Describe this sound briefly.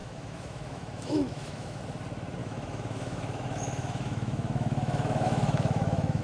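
A motor vehicle passes on the road.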